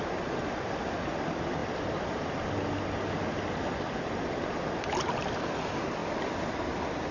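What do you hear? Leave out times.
Salmon river water rushing steadily, an even wash of flowing current.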